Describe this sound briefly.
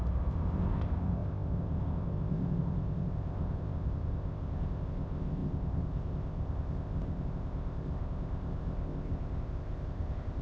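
Volvo B8R bus cruising at speed, heard from inside the passenger cabin: a steady low engine drone with road and tyre rumble.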